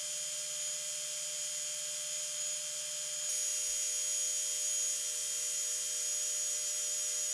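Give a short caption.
Metal lathe running: a steady, high machine whine made of several fixed tones, whose mix changes abruptly a few times.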